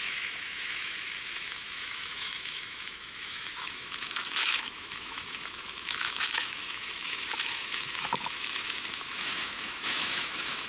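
Potatoes and Leberkäse frying in a small pan on a wood-burning Bushbox stove, with a steady sizzle. A few sharp knocks of a knife on a wooden cutting board cut through it, the sharpest about six and a half seconds in.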